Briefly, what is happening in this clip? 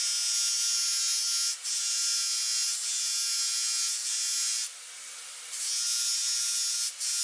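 Bench buffer's electric motor running with a steady hum while a steel pin is pressed against the spinning buffing wheel, giving a high hissing whir that breaks off briefly several times as the pin is lifted away and put back.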